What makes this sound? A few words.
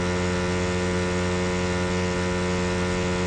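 motorcycle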